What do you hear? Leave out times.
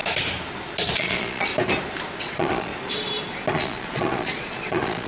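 Mutton being chopped with a heavy butcher's knife on a wooden log chopping block.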